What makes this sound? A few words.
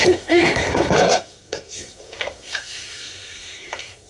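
hair straightener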